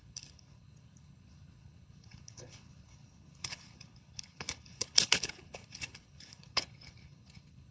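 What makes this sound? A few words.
rustling branches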